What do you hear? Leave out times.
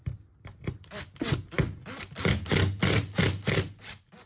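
Makita 18V cordless impact driver clattering as it drives screws into the storm door's closer bracket, the trigger worked in short bursts.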